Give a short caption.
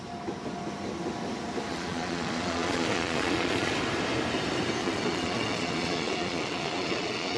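Freight train passing close by.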